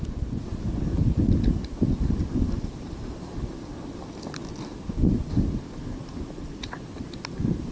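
Footsteps crunching and rustling through dry leaf litter at a brisk pace, with low rumbling thuds and wind buffeting on a head-mounted camera's microphone. A few faint sharp clicks sound in the background.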